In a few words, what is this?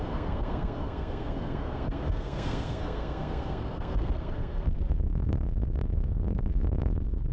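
wind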